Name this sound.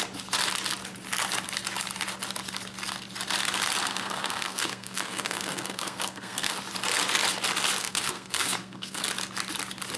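paper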